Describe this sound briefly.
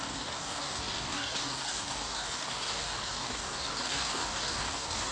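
Heavy rain falling steadily in a downpour, dripping off the eaves of a thatched roof and splashing into puddles.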